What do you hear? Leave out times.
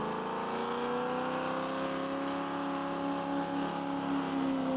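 V8 muscle car engine revving hard during a burnout, its pitch swinging up and down.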